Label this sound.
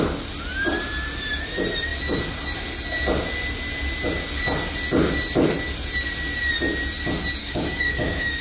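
dental drill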